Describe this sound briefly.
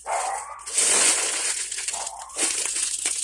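Mylar foil balloon crinkling as it is handled.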